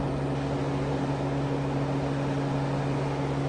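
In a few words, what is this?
machine hum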